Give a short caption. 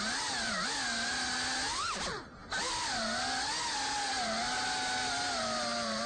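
FPV quadcopter's brushless motors and propellers whining, the pitch rising and falling with the throttle.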